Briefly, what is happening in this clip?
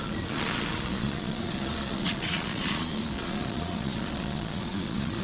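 Steady hum of operating-room ventilation, with a few light metallic clicks of surgical instruments.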